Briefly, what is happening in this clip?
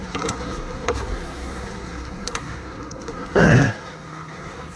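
A bass boat's motor hums steadily as the boat creeps along, with water noise underneath and a few light clicks.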